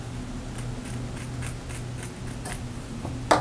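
Small scissors trimming appliqué fabric close to the tack-down stitching in an embroidery hoop: a run of soft, evenly spaced snips, with two louder clicks near the end.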